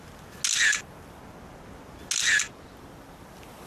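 Smartphone camera shutter sound, going off twice about a second and a half apart as selfie photos are taken.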